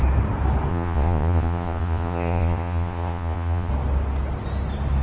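Small birds calling: short high falling chirps about a second in and again around two and a half seconds, then a longer high whistle near the end, over a steady low rumble of city traffic.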